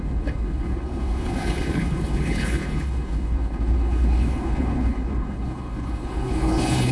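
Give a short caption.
Street traffic heard from a car driving through city traffic: a steady low road and engine rumble.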